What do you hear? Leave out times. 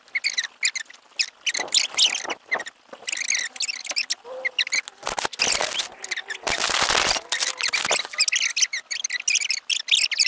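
Many small birds chirping and twittering together in a busy chorus.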